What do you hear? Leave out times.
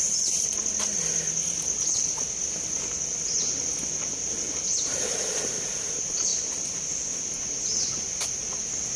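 A steady, high-pitched insect trill, a fine rapid pulsing.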